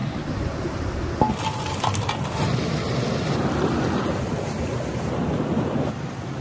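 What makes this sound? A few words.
stream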